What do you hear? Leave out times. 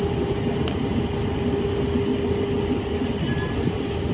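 Airbus A320 cabin noise from a window seat over the wing in flight: a steady roar of jet engines and airflow.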